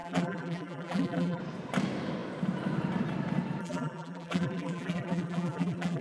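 Sharp slaps at irregular intervals, about one every second or so, from a handler's hand striking the floor to urge a dog pulling a loaded weight-pull cart. Under them runs a steady low rumble of the big hall.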